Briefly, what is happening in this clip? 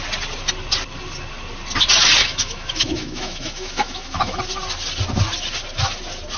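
A wooden spoon knocks and scrapes against a bowl in sharp separate clacks as rice is mixed with sauce.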